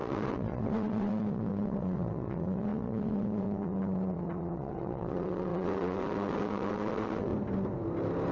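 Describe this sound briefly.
Ford Focus ST track car's engine heard from inside the cabin, driven hard on track. Its pitch climbs under acceleration and drops sharply several times at gear changes or lifts, with surges of rushing road and wind noise.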